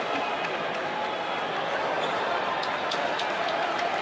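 Steady murmur of a sparse arena crowd, with a few short sharp knocks about three seconds in as the basketball is bounced on the hardwood court during the free-throw routine.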